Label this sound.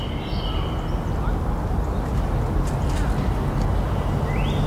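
birds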